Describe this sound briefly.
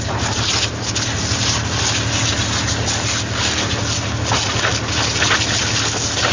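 Fire hose spraying water onto a burning stump in brush, a steady hiss with a steady low hum underneath.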